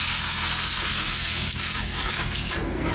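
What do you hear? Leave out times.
A vacuum motor runs with a steady hum.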